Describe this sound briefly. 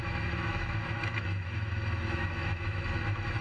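Engine of a BMW GS adventure motorcycle, heard close from the bike itself, running steadily with no big revs while riding a dirt track.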